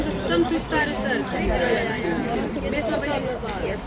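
Indistinct chatter of several people talking at once, with overlapping voices and no single clear speaker.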